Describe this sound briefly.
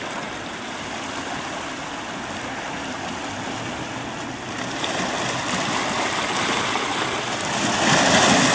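Small waves washing and trickling over a stony shoreline.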